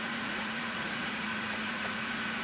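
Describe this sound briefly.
Airbus A380 cabin noise on the ground with the engines at idle: a steady low hum and a steady higher whine over an even rushing hiss.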